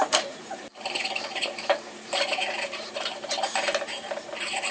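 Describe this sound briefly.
Cast sterling silver pendant rubbed back and forth on a hand file.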